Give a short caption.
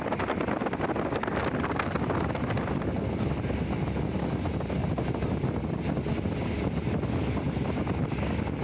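Steady wind rush on the microphone mixed with road and engine noise from a moving vehicle travelling at speed.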